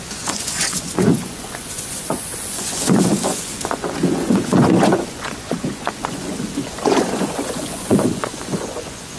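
Hollow plastic kayak bumping and scraping on a concrete boat ramp as it is carried down and set at the water's edge: several dull thumps, the loudest about four and a half seconds in, with scattered knocks after.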